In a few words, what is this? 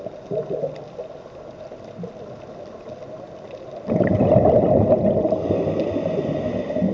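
scuba bubbles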